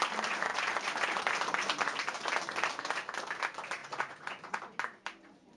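Audience applause that thins out to a few scattered claps and dies away about four and a half seconds in.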